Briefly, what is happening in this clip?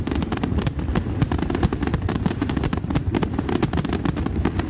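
Fireworks display at full intensity.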